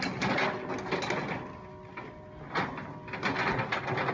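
Hand pallet truck rolling over a concrete floor while the steel cage of gas cylinders it carries rattles and clanks, in two spells of clatter with a quieter stretch in the middle.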